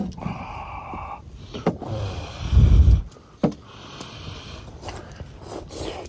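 Scraping and rustling from serving curry udon out of a pot, with a heavy bump about two and a half seconds in and more scraping bursts near the end.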